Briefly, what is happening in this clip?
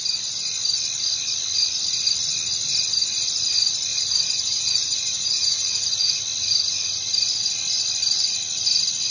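Insects chirping steadily in a high, evenly pulsing chorus.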